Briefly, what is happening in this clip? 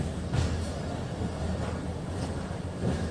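Mehran Express passenger train running along the track, heard from an open carriage door.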